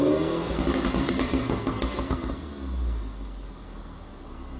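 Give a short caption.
Mini Cooper S F56's turbocharged four-cylinder engine through a REMUS cat-back sport exhaust with its valves open.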